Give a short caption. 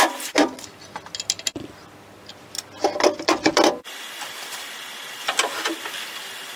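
A Betterley UNA-Gauge alignment jig sliding and scraping along the cast-iron table saw top and its miter slot, in short strokes, with sharp clicks and knocks as the metal gauge is set down and repositioned, while blade and fence alignment is checked.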